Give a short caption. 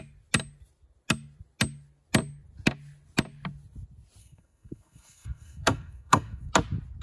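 Nails being driven into a wooden tabletop with the back of an axe.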